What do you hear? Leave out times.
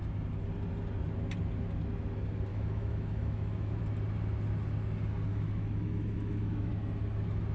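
Feller buncher's diesel engine and hydraulics running steadily, heard inside the operator's cab.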